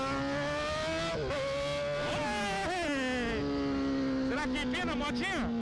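Motorcycle engine running as the bike cruises, its pitch easing off and picking up again a couple of times with the throttle, under steady wind noise on the helmet microphone.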